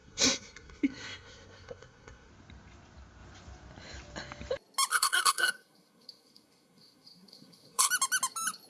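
A squeaky plush toy squeaked in two quick runs, each of about eight rapid squeaks, a few seconds apart. Before them there is a short sharp noise about half a second in over a low hiss.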